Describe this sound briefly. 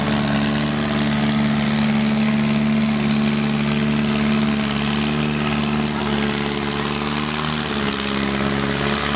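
Farmall M tractor's four-cylinder engine, fuel turned up, running flat out under load while pulling a weight-transfer sled.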